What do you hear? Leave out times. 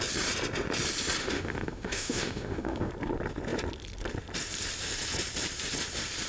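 Garden hose spray nozzle running, with water hissing as it jets into a puddled soil well at the base of a young tree.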